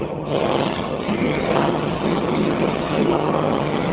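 Combat robot's spinning weapon running with a steady drone, over the noise of a crowd.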